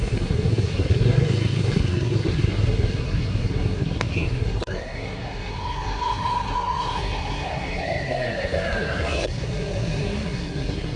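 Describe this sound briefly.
Steady low rumble of road traffic.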